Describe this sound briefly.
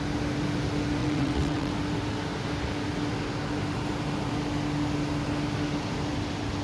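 MTR Kwun Tong Line Q-Train, a Hyundai Rotem-built metro train, heard from inside the car as it pulls away from a station platform: a steady hum and rumble.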